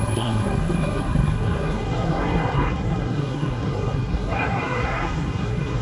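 A vehicle horn honks twice, short blasts about two seconds apart, each a steady bright tone, over a steady low rumble of street traffic.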